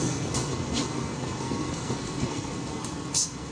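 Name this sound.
locomotive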